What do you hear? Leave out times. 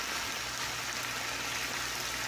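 Chicken, green peppers and onions sizzling steadily in a nonstick frying pan as they are stirred with a plastic slotted spatula.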